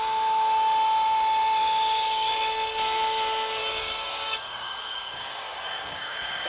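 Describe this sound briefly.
Handheld trim router running, routing a groove in wood for a drawer's bottom panel.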